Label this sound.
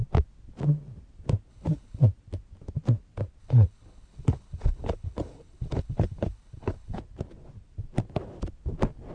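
makeup sponge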